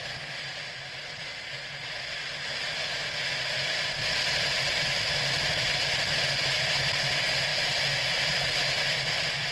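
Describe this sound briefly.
Motorcycle on the move, heard from a helmet-mounted camera: wind rush over the engine's running.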